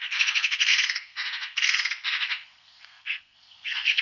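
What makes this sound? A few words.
magpie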